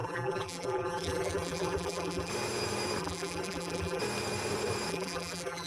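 Bosch Compact 400-watt kitchen machine running with its wire whisk, whipping butter in the bowl. Its motor whine rises in pitch about half a second in as it speeds up, holds steady, then begins to fall near the end as the mixer is switched off and winds down.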